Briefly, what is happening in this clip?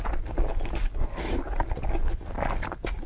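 Close-miked eating sounds: wet chewing and mouth smacking in an irregular run of clicks.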